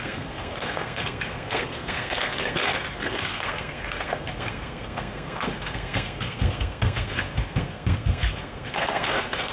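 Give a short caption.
Hands rubbing and patting paper coffee filters down onto a gel printing plate and peeling them off: paper rustling and crinkling with many irregular clicks and taps, and a few low knocks on the tabletop.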